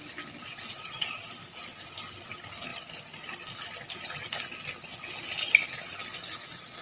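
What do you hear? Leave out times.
Unniyappam batter deep-frying in hot oil in a 12-hole appam pan: a steady sizzling hiss that slowly grows quieter, with a few faint ticks.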